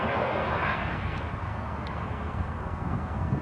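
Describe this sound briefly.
Embraer 175 regional jet passing by on final approach to land.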